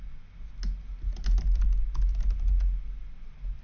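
Typing on a computer keyboard: an irregular run of key clicks starting about a second in, over a low steady hum.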